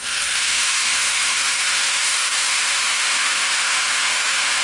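Rice wine poured into a hot, dry wok of browned pig knuckles, hissing loudly as it flashes to steam. The hiss starts suddenly a fraction of a second in and holds steady as the wine boils off.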